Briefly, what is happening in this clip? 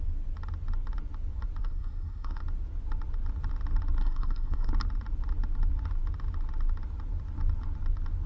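Suzuki Jimny driving over a rough dirt road.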